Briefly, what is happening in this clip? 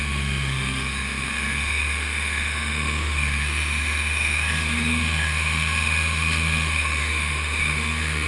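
Engine of an off-road side-by-side buggy heard from its open cockpit while driving a dirt forest track.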